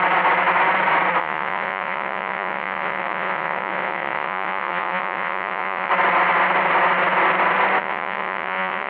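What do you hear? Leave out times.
Blade 350 QX quadcopter's four brushless motors and propellers running with a steady whine, heard close up from a camera mounted on the drone itself; the pitch wavers slightly now and then as the drone manoeuvres.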